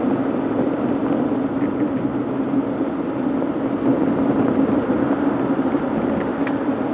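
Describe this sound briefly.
Steady road and engine noise of a moving car heard from inside the cabin, with a low, even hum.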